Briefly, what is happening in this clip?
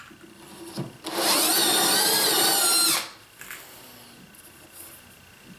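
Bosch cordless drill boring a hinge-pin hole about an inch deep through a guide bushing into a wooden box lid. The motor whines steadily in three runs.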